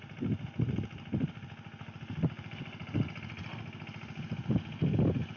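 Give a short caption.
Diesel engine of a small self-propelled wheat reaper-binder running as it cuts standing wheat.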